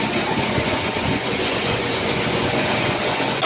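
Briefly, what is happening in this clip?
Tanchem stainless steel mass mixer running with a steady mechanical hum.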